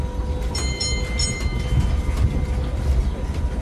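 Open carriage of a tourist road train rolling over cobblestones: a steady low rumble, with a brief high squeal about half a second in.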